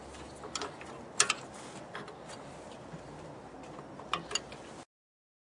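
Wrench turning the nut on a car's suspension ball joint: sharp metal clicks at irregular intervals, a few close together about one and a half seconds in. The sound cuts out completely near the end.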